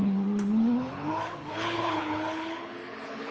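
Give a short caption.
Rally car engines at full throttle on a tarmac stage, two cars in turn: the revs climb and drop sharply with each quick gear change as the first car approaches.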